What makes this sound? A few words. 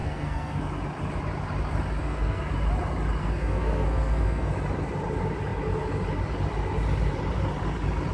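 truck crane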